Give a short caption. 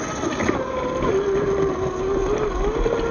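Electric drive of a TRX4-chassis RC crawler, a 550-size 21-turn motor through the transmission, whining as the truck climbs loose dirt.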